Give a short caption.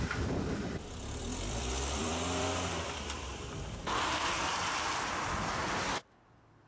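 A car's engine revving and the car driving away.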